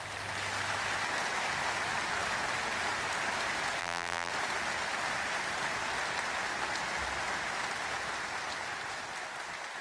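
Applause from a large audience, steady at first and fading out over the last few seconds.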